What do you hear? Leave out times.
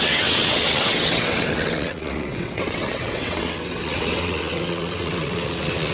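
Tractor diesel engines of a New Holland 5620 and a Sonalika, running hard under full load while chained together in a tug-of-war, with tyres scrubbing on the tarmac.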